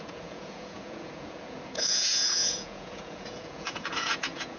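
Handheld fiber laser welder firing a short tack weld on a sheet-metal corner joint: a loud hiss lasting under a second about two seconds in. Near the end, a quick run of light metal clicks as the workpiece is handled on the steel bench, over a steady faint hum.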